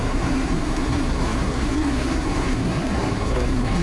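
Inside an automated airport people-mover train car: a steady rumble with a constant low hum running underneath it.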